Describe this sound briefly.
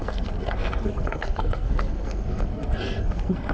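Hunting dogs chewing and licking up jerky off concrete close to the microphone: a string of irregular small clicks and mouth noises.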